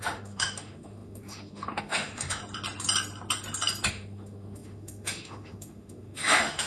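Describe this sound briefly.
A dog nosing through a metal muffin-tin food puzzle on a tile floor, the tin clinking and rattling in irregular bouts as he pushes aside the toys covering the cups to get at the food.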